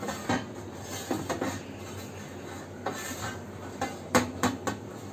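A palm rubbing ghee over a stainless steel plate, a soft continuous swishing with a few light clinks of the metal plate.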